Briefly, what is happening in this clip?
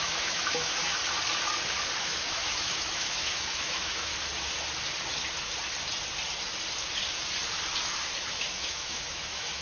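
A shower running, a steady hiss of water spraying from the showerhead and splashing into a bathtub.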